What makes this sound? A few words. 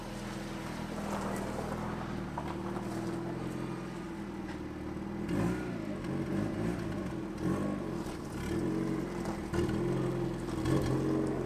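car engine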